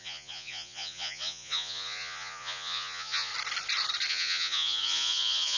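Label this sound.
frogs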